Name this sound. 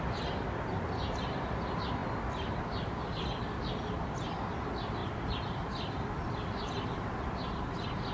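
bird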